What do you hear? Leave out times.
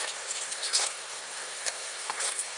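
Paintbrush bristles scratching over the rough cement render of a brick oven's shell in short strokes.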